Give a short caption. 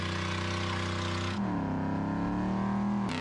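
Muscle car engines held at high revs during burnouts, in a string of short clips that cut abruptly from one to the next.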